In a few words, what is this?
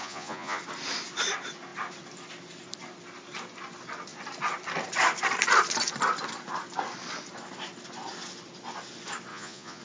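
dog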